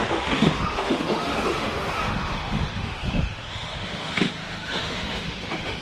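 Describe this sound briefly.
Electric 1/10-scale RC off-road trucks racing on a dirt track, their motors whining and changing pitch as they accelerate and slow, over a steady low rumble.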